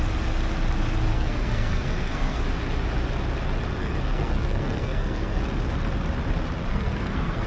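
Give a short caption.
Street traffic: vehicles passing with a low engine hum over a steady hiss.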